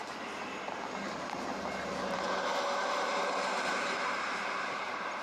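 A car moving slowly, heard from inside the cabin: engine and tyre noise swell to a peak about halfway through, then ease off.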